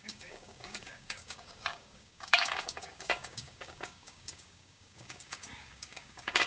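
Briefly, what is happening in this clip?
Budgerigar chattering quietly in short chirps and warbles, with light clicks and taps from its beak and feet on a metal tray.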